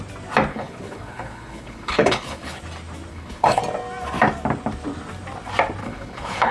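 Kitchen knife chopping peeled potatoes into cubes on a wooden cutting board: separate sharp knocks about once a second, uneven in spacing, one of them followed by a brief ring.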